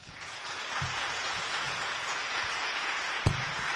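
Audience applauding, swelling over the first second and then steady, with a single loud thump about three and a half seconds in.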